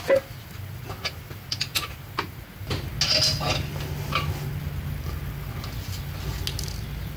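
A hand tap in a T-handle wrench turned by hand, threading a 3/8-inch bolt hole in the steel frame, giving scattered clicks and creaks of metal on metal. A low steady hum joins in about two and a half seconds in.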